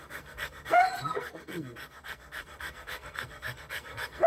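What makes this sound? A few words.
dog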